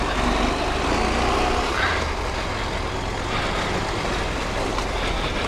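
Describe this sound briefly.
Adventure motorcycle engine running steadily while riding a gravel road, with heavy wind rumble on the helmet-mounted microphone.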